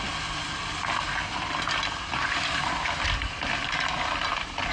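Coconut milk going into a hot cast iron pan of mussels, the liquid sizzling and bubbling, with scattered irregular clicks.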